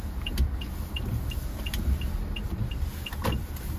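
Low rumble of a Toyota Innova Reborn's engine and tyres heard inside the closed cabin as the car rolls slowly, with a faint regular ticking about three times a second and a few light clicks.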